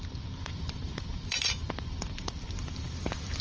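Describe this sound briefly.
A few sharp clicks and knocks.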